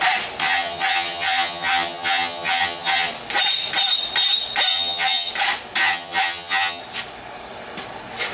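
Steel rasp scraping back and forth across the forged steel boss of a tong half held in a vise, in even strokes about three a second. It pauses briefly near the end, then starts again. This is the boss being rounded and flattened so the jaw will not catch before the tongs are riveted.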